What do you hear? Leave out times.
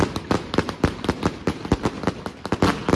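Kometa P7864 100-shot 1.2-inch firework cake firing.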